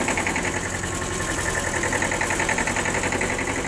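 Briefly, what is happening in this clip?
Tractor engine running steadily under way, pulling a small trailer.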